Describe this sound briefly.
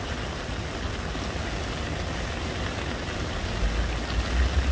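Heavy rain falling into a shallow puddle: a steady, dense patter of drops splashing on water.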